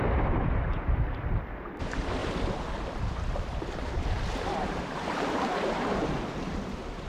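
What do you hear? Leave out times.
Sea waves washing against concrete breakwater blocks, rising and falling in swells, with gusts of wind buffeting the microphone.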